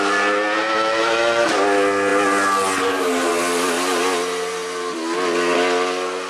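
Wolf Thunder sports-prototype race car's engine at high revs, driven hard through a hillclimb bend. There is a sharp crack about one and a half seconds in and a brief dip and rise in pitch around five seconds. It fades near the end as the car pulls away.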